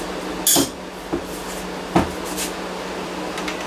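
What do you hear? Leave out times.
Sharp metal clanks and clicks as steel pieces are set against and pulled off a homemade electromagnet.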